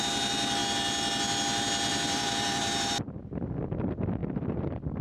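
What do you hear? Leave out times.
Chinook helicopter heard from inside the cabin with the rear ramp open: a loud, steady turbine and rotor-gearbox whine with several high, fixed tones.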